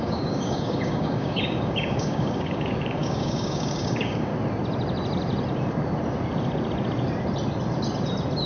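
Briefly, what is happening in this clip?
Songbirds chirping and calling in short scattered notes over a steady background hiss.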